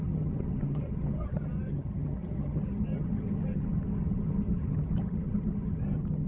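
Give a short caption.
Wind rushing over a bicycle-mounted action camera's microphone at racing speed, about 45 km/h, a loud steady rumble mixed with road and tyre noise. A few sharp clicks come through now and then.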